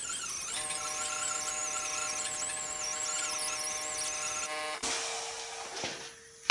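Air-powered grinder with a small abrasive disc grinding down a butt-welded steel patch on a car fender: a high whine that wavers in pitch under load, settling into a steadier tone about a second in. It stops about five seconds in, and a short loud knock comes near the end.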